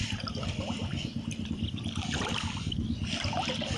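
Water trickling and sloshing faintly as a fine monofilament gill net is pulled hand over hand out of shallow water, with a few small splashes.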